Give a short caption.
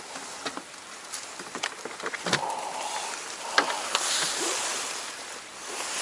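A few faint, scattered clicks and taps over a quiet background, the small handling knocks of fishing gear in a small rowboat.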